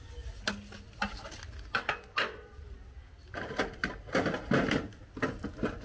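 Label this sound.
baking tin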